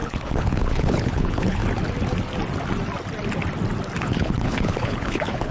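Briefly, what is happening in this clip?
ASMR sound track: a steady rushing, water-like noise, close to pouring or flowing water, dotted with many small crackles and clicks.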